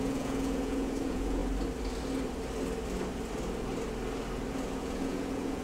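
A steady low hum with hiss: room tone.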